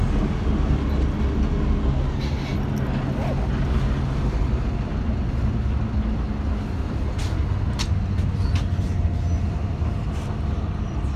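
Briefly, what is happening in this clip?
City bus engine running, heard from inside the passenger cabin as a steady low drone whose pitch shifts a few times.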